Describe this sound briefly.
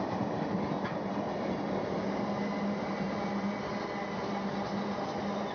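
GB Railfreight Class 92 electric locomotive and a long train of empty car-carrier wagons passing close by, the steel wheels rolling along the rails.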